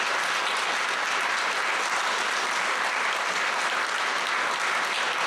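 Audience applauding: dense, steady clapping from a large seated crowd.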